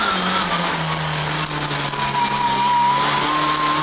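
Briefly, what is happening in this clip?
Race car's engine heard from inside the cabin under hard acceleration through the gears.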